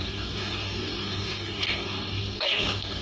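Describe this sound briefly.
Knife slicing into a juicy roasted whole chicken.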